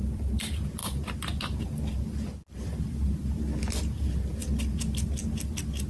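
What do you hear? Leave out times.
Small sharp plastic clicks from makeup items being handled.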